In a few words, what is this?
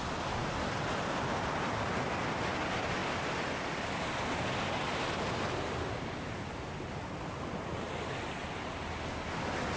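ocean waves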